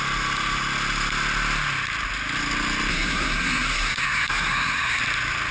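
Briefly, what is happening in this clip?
KTM enduro motorcycle engine running while being ridden on a trail, its pitch rising and falling with the throttle several times, under a steady hiss. A few sharp knocks stand out.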